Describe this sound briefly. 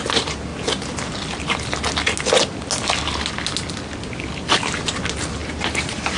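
Yellow slime being stretched, folded and pressed by hand: sticky crackling and small popping clicks as it pulls apart and traps air.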